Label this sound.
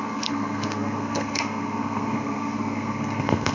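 hum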